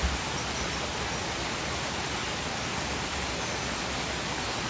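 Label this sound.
waterfall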